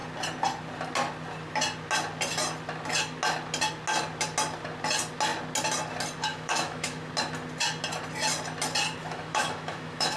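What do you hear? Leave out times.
A spoon scraping and tapping around the inside of a non-stick kadhai in quick, irregular strokes while kasuri methi (dried fenugreek leaves) dry-roasts in the pan.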